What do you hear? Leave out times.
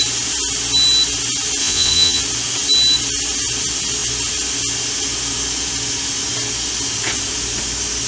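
Electric pressure cooker letting off pressure through its steam vent.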